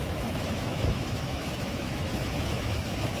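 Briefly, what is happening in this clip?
Charpa Falls in full monsoon flow: a loud, steady rush of heavy falling water.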